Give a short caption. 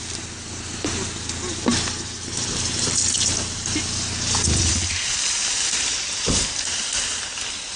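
Burning tyre on a car's wheel hissing and crackling after an extreme burnout, with sharp pops and bangs several times.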